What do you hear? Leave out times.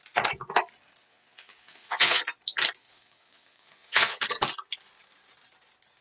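Cardboard trading-card hanger box being torn open and its plastic-wrapped card stack pulled out: a run of short tearing and crackling bursts with gaps between them.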